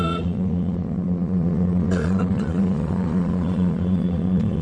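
Tata Indigo CS car driving at a steady pace, heard from inside the cabin: a continuous engine and road drone with a steady low hum.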